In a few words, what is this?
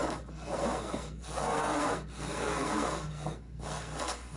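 dog sniffing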